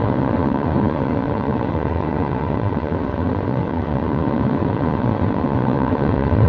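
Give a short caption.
Steady rush of air over a gliding sailplane's cockpit, heard from inside.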